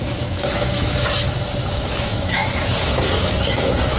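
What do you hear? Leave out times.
A metal skimmer spoon stirring a large aluminium pot of boiling rice.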